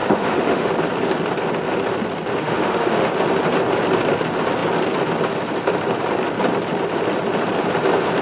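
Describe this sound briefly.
Steady rain falling on a car's windshield and body, heard from inside the car as an even, unbroken wash of drops.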